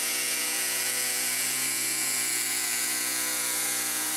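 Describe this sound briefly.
Pulling pickup truck's engine at full throttle dragging a weight-transfer sled.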